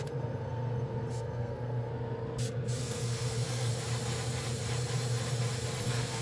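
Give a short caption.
An airbrush spraying gloss black paint as the undercoat for a metallic finish.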